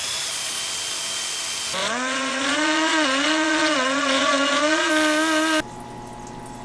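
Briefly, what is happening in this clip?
Workshop tools on a Honda CBX cylinder head in quick succession: first a hissing power-tool sound.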